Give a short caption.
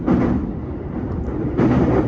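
JR Yokohama Line E233-series electric train running at speed, heard inside the driver's cab: a steady hum of motors and wheels on rail.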